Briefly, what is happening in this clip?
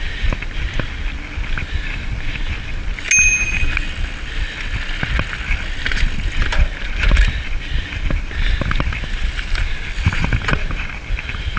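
Mountain bike ridden fast over a dirt forest trail.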